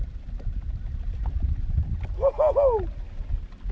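Low rumble of wind and water around the boat, with a short, high-pitched voice exclamation about two and a half seconds in.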